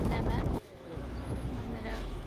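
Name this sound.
car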